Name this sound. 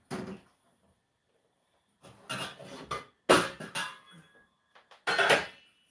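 faucet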